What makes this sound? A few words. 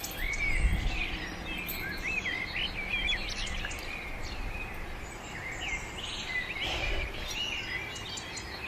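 birds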